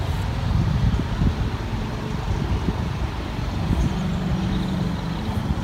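Low, steady outdoor rumble with no clear single event.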